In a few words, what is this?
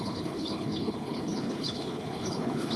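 bird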